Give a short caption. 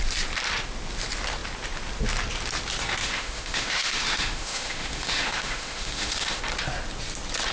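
Thin book pages being leafed through and handled, giving irregular short rustles and crinkles, while a Bible passage is looked up.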